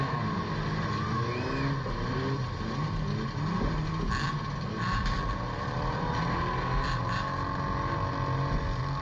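Several pre-1975 banger racing cars' engines running and revving around a dirt oval. A few short sharp bangs come about halfway through.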